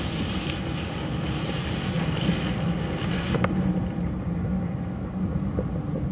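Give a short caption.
Passenger carriages rolling past on the rails with a steady low rumble.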